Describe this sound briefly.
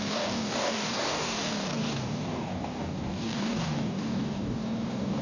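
1969 Plymouth Road Runner's 440 Six Pack big-block V8 being revved again and again through its dual exhaust.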